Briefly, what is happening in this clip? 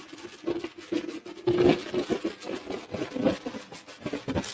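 Wind buffeting the microphone of a motorcycle moving at road speed, in irregular gusts over a steady drone from the bike.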